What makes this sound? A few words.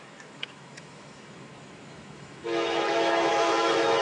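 train horn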